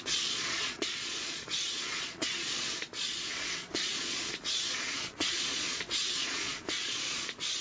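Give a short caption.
Hand-operated air pump inflating an air mattress.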